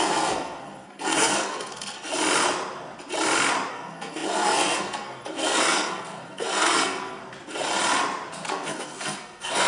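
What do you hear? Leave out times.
Pole lathe turning a wooden handle.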